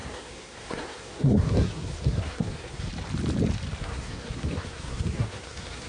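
Footsteps on a dirt path: a run of irregular low thuds, the loudest about a second in.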